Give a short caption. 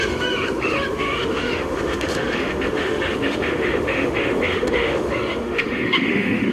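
Waterbirds calling over a steady low background hiss. A series of short, arched honking calls comes first.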